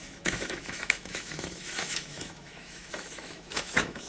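Sheets of paper being shuffled and handled, rustling with several short crackles as the pages are moved and laid flat.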